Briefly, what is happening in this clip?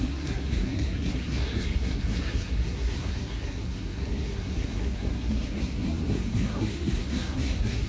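A freight train's flatcars carrying containers rolling past close by: a loud, steady low rumble with wheel clatter on the rails.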